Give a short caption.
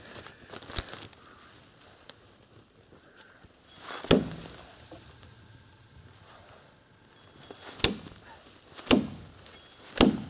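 Axe chopping into the trunk of a dead standing tree.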